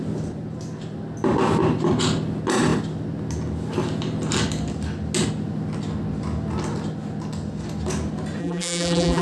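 A few sharp clicks and knocks of a small metal nut and bolt and fingers against a plastic filter dish as the nut is turned onto the bolt by hand, with a louder half-second handling noise near the end.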